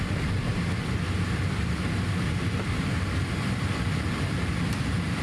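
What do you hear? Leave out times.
Steady jet airliner cabin noise while the aircraft taxis in to the terminal: an even rushing hiss over a deep rumble.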